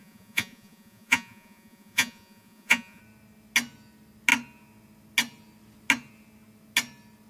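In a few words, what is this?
clock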